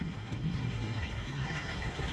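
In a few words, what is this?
angle grinder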